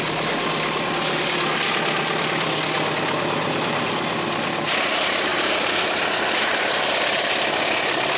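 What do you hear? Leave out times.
CC 204 diesel locomotive passing with its engine running.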